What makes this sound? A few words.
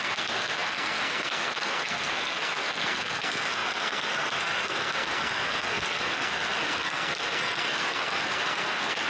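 rain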